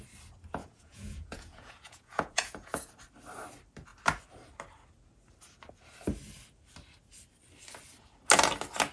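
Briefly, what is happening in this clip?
Cardboard packaging of an Apple Pencil box being handled: the inner tray slid out of its sleeve with rubbing and scraping, and irregular clicks and taps.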